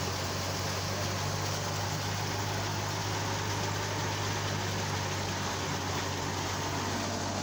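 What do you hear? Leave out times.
Tractor engine running steadily under load, driving a wheat thresher through its power take-off shaft. A constant low engine hum sits under the dense, even noise of the threshing drum chewing through the fed-in wheat stalks.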